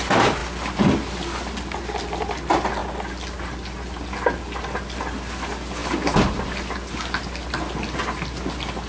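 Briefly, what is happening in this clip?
Three-week-old Australian Shepherd puppies eating mush from a metal pan: scattered wet lapping and chewing with sharp clicks and knocks against the pan.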